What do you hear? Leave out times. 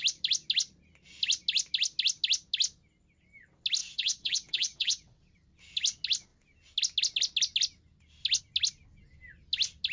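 Bar-winged prinia (ciblek) singing: repeated bursts of rapid, sharp, high chirps, several notes to a burst, with short gaps between bursts.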